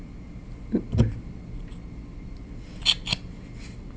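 Small handling sounds from a liquid highlighter tube and its doe-foot wand: two soft knocks about a second in, then two sharp clicks near the end, as the wand goes back into the tube for more product.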